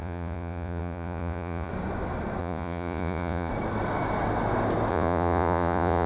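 Jet noise from a Boeing 737-400 freighter's CFM56 turbofan engines on landing approach, growing steadily louder as the aircraft comes overhead, with a faint thin whine on top.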